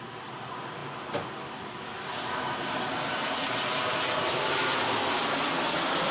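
Jet airliner on landing approach passing low overhead: a steady rush of engine noise that grows steadily louder, with a high whine coming in during the second half and slowly falling in pitch. A single sharp click about a second in.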